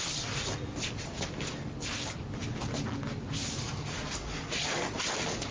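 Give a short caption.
Quick footwork scuffing and stepping on stone paving slabs, mixed with short swishes of a 20-inch Cold Steel Tire Boss polypropylene bat being swung through the air. The sounds come in two flurries.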